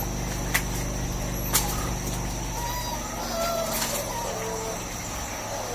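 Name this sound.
chicken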